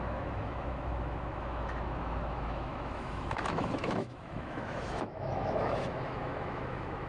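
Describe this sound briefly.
Steady background noise with scattered knocks and clicks.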